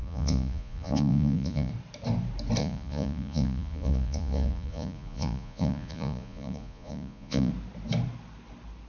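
Irregular light clicks and taps, several a second, as an M3 screw and a metal ball-joint rod end are handled and fitted into a black plastic belt connector.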